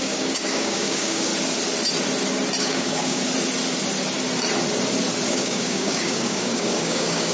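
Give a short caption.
Potato fries deep-frying in very hot oil on a high flame: a steady sizzle, with scattered clinks of a metal slotted spoon stirring them against the pan.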